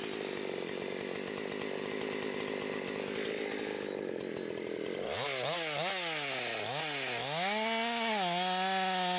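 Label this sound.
chainsaw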